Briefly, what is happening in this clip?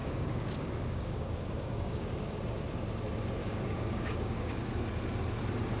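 Pickup truck engine idling steadily, a continuous low hum, with a few faint clicks.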